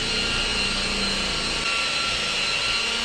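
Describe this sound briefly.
Electric car polisher with a foam pad running steadily while buffing car paint, a constant motor whine.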